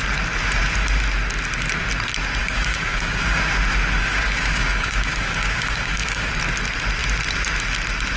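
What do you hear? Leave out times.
Wind rumbling over a helmet-mounted camera on a moving Honda motorcycle in the rain, with many raindrops ticking sharply on the camera case and the engine running faintly underneath.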